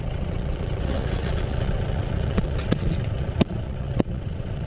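Motorcycle engine idling with a steady low pulsing rumble. Four sharp clicks come in the second half.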